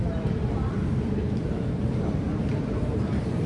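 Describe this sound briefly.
Airport terminal hall ambience: indistinct voices of other travellers over a steady low rumble, with footsteps on the hard floor.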